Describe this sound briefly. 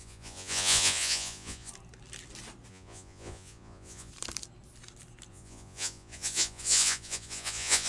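Foil trading-card pack wrapper crinkling as the cards are pulled out, with the cards rustling as they are flipped through and dealt onto piles by hand.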